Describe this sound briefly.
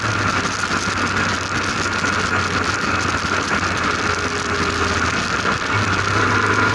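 Formula RP1 single-seater race car's engine running steadily at speed, heard from the open cockpit. Its low hum shifts in pitch a few times.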